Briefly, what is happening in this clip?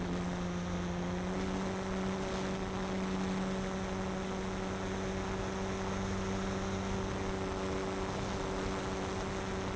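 Electric motor and propeller of a Multiplex AcroMaster RC plane running, heard from a camera on the wing with air rushing over the microphone.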